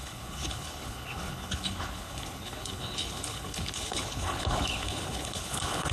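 A few sharp knocks of hard objects striking rock over a steady low rumble: two single knocks about three and a half and four and a half seconds in, the second the loudest, then two in quick succession near the end.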